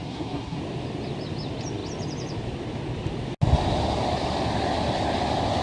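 Steady rushing of the fast-flowing Pend Oreille River, with a faint, high, twittering bird call about one and a half seconds in. Just under three and a half seconds in, the sound drops out for an instant at a cut, then the rushing resumes a little louder.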